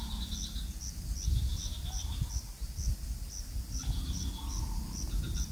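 A short, high animal chirp repeating evenly about twice a second, over a low rumble.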